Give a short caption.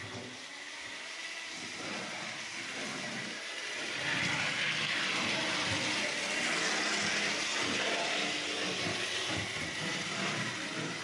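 Model Cardiff Corporation Transport tram running on the layout's track: a whirring hiss from its small electric motor and wheels, with a faint steady high whine.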